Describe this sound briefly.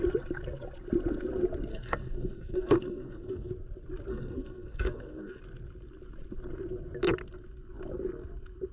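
Underwater sound picked up by a camera held below the surface.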